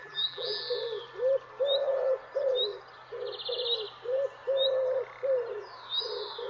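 Birdsong: a quick series of low cooing notes, about two a second, some held longer, with high chirps and a brief buzzy trill above them. It cuts off sharply near the end.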